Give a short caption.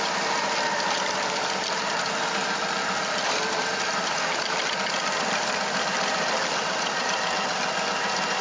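Semi-crawler tractor's engine running under load as it drives a Kobashi Gaia levee-building machine (rotary ridge plasterer) through the PTO: a steady mechanical din of engine, gear drive and the spinning rotor and disc working the soil, with a few steady whining tones.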